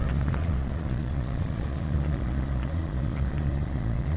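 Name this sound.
tractor engine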